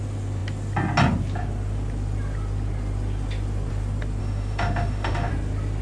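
A frying pan clattering against a gas stove's grate as it is moved and shaken over the burner: one loud knock about half a second in and two lighter ones around four and a half seconds in, over a steady low hum.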